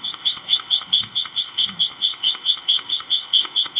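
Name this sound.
munia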